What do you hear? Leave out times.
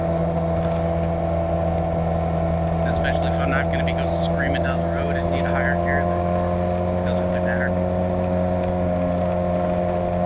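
Benelli TRK 502's parallel-twin engine and exhaust running under way at road speed.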